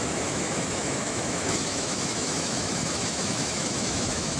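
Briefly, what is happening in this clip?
Steady, loud rush of a river in flood tumbling over rocky rapids.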